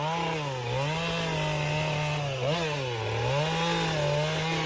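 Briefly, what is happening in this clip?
Two-stroke chainsaw carving into a wooden log, its engine pitch rising and falling continuously as the throttle is worked and the chain bites and bogs in the wood.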